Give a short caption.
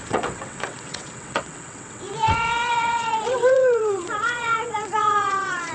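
Scattered knocks and clicks of a plastic kayak being handled and slid off a car's roof rack, over a steady high insect buzz.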